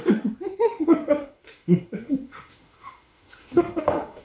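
Several men laughing together in short bursts, with snatches of talk in between.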